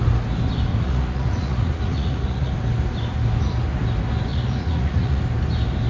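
Steady low background rumble with faint, short high chirps recurring about every second.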